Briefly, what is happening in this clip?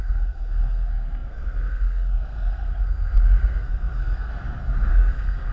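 Wind buffeting the microphone at downhill speed over the steady rolling rush of a penny board's wheels on asphalt.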